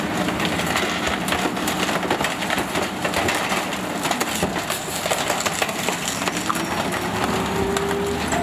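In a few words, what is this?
garbage truck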